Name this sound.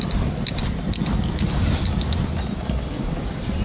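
tapping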